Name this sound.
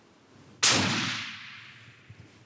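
rifle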